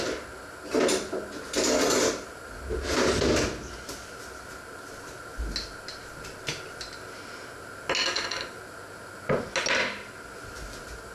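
Kitchen clatter: several short bursts of knocking and rattling as drawers, cupboards and crockery are handled, the loudest about three seconds in, then a small jar set down on a wooden cutting board about ten seconds in.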